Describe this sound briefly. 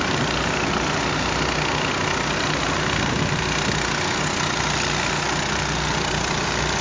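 Steady, unchanging drone of engine-driven pumps on a barge pumping water out of its hull, mixed with the rush of water pouring from the discharge pipes over the side.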